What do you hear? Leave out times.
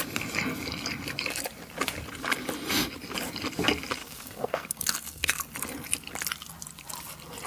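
Close-miked chewing of spicy tteokbokki, chewy rice cakes in thick sauce.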